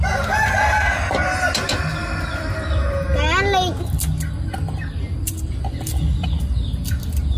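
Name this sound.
mortar and pestle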